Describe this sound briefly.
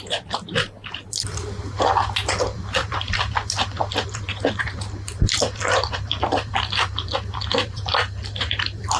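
Close-miked chewing and biting of a chili-coated green eggplant, many quick irregular mouth clicks and smacks.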